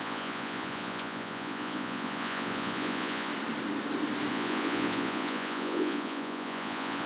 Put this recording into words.
MS stereo recording of a mix of standard for the season, strong northern winds. I wasn't prepared for such conditions, thus this mix, as many attempts resulted in unusable recordings. ZoomH2n